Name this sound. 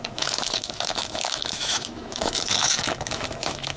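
card pack wrapper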